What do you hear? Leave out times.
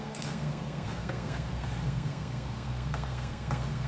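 About five light, scattered clicks from someone working a laptop's controls, over a steady low hum.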